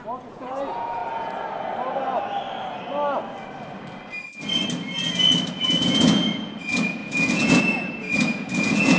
Freie Str., Basel, Schweiz - Morgestraich
Listen to the beginning of the Basler Fasnacht when at exactly 4.00 am all the street lights go out and the drummers and pipe players start marching.
Zoom H6, MS Microphone